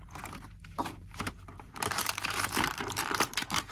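Thin clear plastic packaging trays crinkling and crackling as they are handled and flexed, with denser, louder crackles from about two seconds in.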